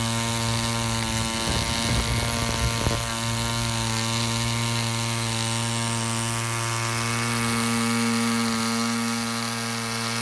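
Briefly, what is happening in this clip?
BollAero 18 home-built 1.8 cc piston-ported model diesel (compression-ignition) engine running steadily with its propeller, holding an even pitch throughout.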